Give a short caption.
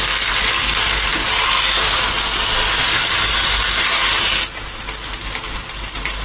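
A slotted spatula stirs and turns cooked prawn biryani rice in a nonstick pot over low heat, scraping through the rice while it sizzles lightly.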